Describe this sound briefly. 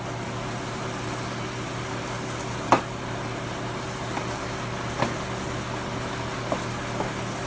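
Green beans sautéing in olive oil and soy sauce in a stainless steel skillet: a steady sizzle, with short sharp knocks now and then as a wooden spatula stirs them against the pan.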